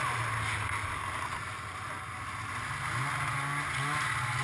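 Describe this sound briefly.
Snowmobile engine running and revving, its pitch rising and falling with the throttle over a steady rushing hiss.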